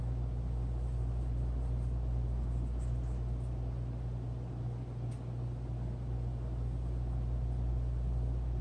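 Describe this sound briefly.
A steady low hum, with a few faint ticks over it.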